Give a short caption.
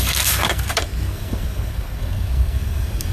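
An Audi's tyre rolling slowly over plastic objects (a spray bottle, a red plastic toy, a toy xylophone) and crushing them, with several bursts of crackling and a few sharp snaps over the steady low rumble of the idling engine.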